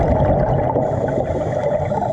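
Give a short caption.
Muffled underwater sound through a camera housing.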